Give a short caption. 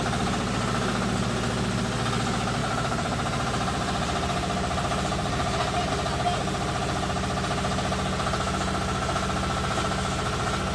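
Small stationary engine running steadily at a constant speed, driving a belt-driven rice milling machine.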